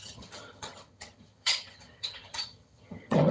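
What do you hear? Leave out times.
Intermittent clanks, knocks and scrapes of hand tools and metal parts being handled during engine disassembly.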